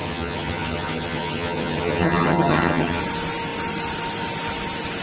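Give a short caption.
Busellato Jet 5 CNC machining centre running with a steady high hiss and hum while it unloads its tool from the spindle.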